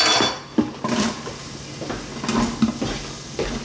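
Chopped onions and peppers tipped from a wooden cutting board into a hot Instant Pot insert on sauté: a short loud hiss as they hit the steaming pot, then scattered knocks and clinks of the board and utensils against the stainless steel pot.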